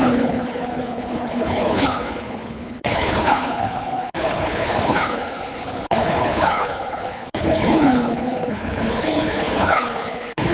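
Formula 1 cars' 1.6-litre turbocharged V6 hybrid engines screaming past at speed, their pitch falling again and again as each goes by. The sound cuts out for an instant several times.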